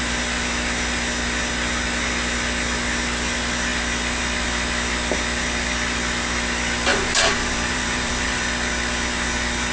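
Steady electrical hum with a faint hiss, and one short rustle or tap a little before the end.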